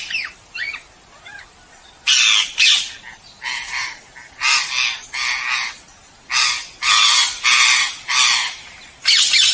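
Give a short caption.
Ring-necked parakeet squawking: scattered harsh calls with pauses between them.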